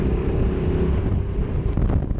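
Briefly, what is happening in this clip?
Adventure motorcycle engine running as the bike rides a loose gravel trail; the sound swells and eases, with now and then a short knock.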